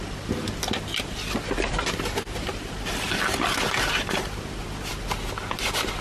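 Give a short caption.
Soft rustling and light taps of paper banknotes and a plastic-covered cash envelope being handled.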